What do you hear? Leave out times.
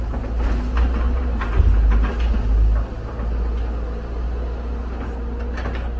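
Hyundai R170W wheel excavator's diesel engine running steadily with a low drone as it digs.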